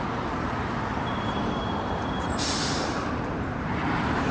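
Street traffic rumbling steadily. About two and a half seconds in, a passing bus's brakes give a thin high squeal, then a short sharp hiss of air.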